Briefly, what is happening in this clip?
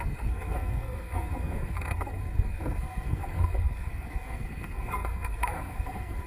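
Wind buffeting the microphone over the rush and splash of water along the hull of a Melges 24 sailboat heeled over and sailing fast, with a few short knocks.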